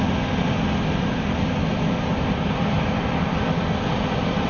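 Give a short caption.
John Deere S670 combine running while harvesting soybeans: a steady engine and threshing-machinery drone with a held low hum.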